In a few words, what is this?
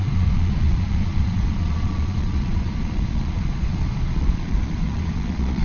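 diesel train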